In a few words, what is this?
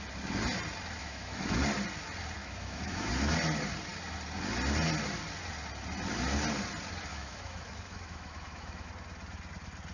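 motorcycle engine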